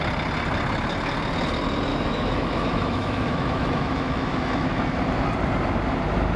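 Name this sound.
truck engine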